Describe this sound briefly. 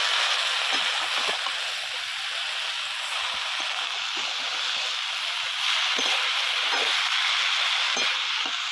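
Wet vegetables dropped into hot oil in a metal wok.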